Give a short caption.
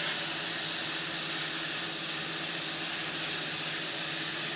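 Welding equipment running with a steady hum and hiss that holds level throughout, a few faint ticks on top.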